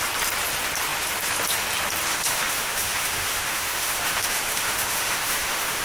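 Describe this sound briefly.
Steady rain falling: an even hiss with individual drops ticking sharply here and there.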